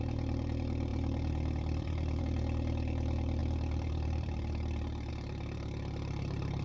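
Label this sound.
car engine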